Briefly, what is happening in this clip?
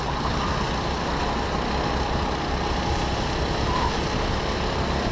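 Racing go-kart engine running at speed under load, heard onboard, its note rising and falling through the corners.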